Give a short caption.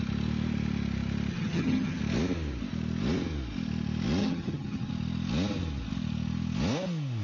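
MV Agusta Brutale 800 RR's inline three-cylinder engine on an MV Agusta Corse Trio titanium exhaust, idling steadily.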